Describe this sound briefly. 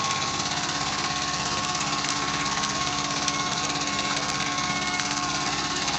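A 25 HP Petter-type stationary diesel engine running at full speed and driving an atta chakki (stone flour mill) by belt: a loud, steady mechanical drone with a constant whine over the noise of the mill grinding.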